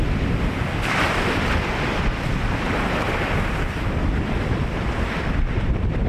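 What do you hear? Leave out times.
Ocean surf breaking and washing up the shore in repeated surges, with wind rumbling on the microphone.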